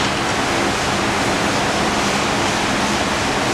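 Steady rushing background noise with a faint low hum underneath and one small click about half a second in.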